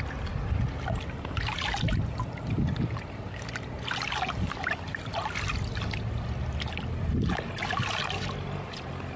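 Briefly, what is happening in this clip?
Water splashing and trickling as bunches of leafy greens and spring onions are swished and rinsed by hand in shallow water. The splashing comes in irregular bursts.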